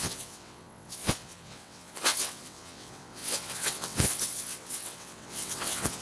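Footsteps crunching through dry leaf litter and dead plant stems, with a sharp twig snap every second or two at irregular intervals.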